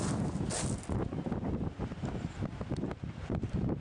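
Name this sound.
horse hooves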